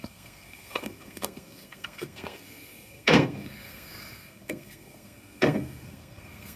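Handling knocks and clicks as a spirit level is set against a Dobsonian telescope tube. Two louder sharp knocks come about three and a half and five and a half seconds in, with smaller clicks between.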